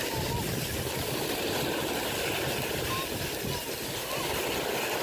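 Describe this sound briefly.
Wind rumbling on the microphone over surf washing on the shore, an uneven noise that swells and dips.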